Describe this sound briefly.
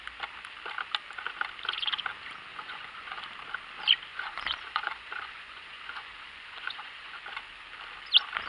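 Small bird pecking and cracking seeds on a wooden feeder tray.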